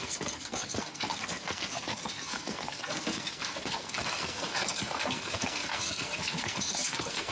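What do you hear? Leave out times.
Team of Belgian draft horses pulling a wagon, their hooves clip-clopping on a dirt track, with a steady clinking and rattling of harness and wagon.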